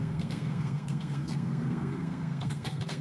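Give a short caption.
Small pink plastic toy doll stroller being handled and put together, with many light plastic clicks and taps as its frame and wheels are worked, over a steady low hum.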